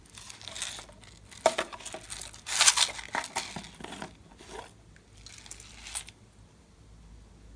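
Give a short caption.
Hands handling small plastic containers of clay and toy pieces over a glass dish of slime: irregular bursts of rustling and crackling with clicks and taps.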